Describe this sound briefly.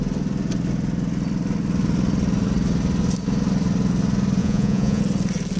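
Motor-driven sugarcane juice crusher with wooden rollers running, a steady, even engine hum with no change in speed.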